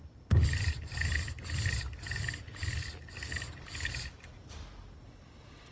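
Metal model locomotive chassis being handled and moved on a woven fabric table mat: a sharp knock about half a second in, then a run of rubbing, scraping strokes about two a second that stops a little before the end.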